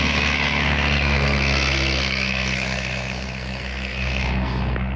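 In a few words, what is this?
propeller aircraft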